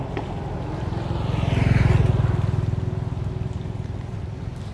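A motor engine passing by: a steady low engine rumble swells to its loudest about two seconds in, then fades away.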